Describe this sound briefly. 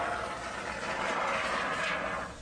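Can of expanding spray foam hissing as foam is sprayed into gaps at the ceiling: a softer spurt early.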